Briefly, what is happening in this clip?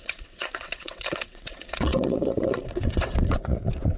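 Underwater sound while spearfishing in a river.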